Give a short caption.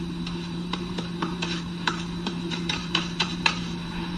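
Snow crunching in a quick, irregular run of short sharp crackles as it is scooped and packed by hand onto a snow-shelter mound.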